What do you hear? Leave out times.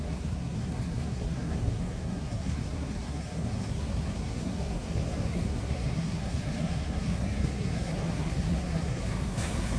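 Engines of a large multi-deck river passenger launch running steadily as it passes at speed, a low drone that grows gradually louder, with the wash of its bow wave.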